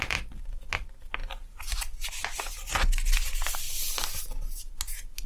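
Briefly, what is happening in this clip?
A sheet of paper being folded into a paper airplane: dry crinkling and scraping in irregular spurts as creases are pressed flat and run down with the fingers, with short pauses between folds.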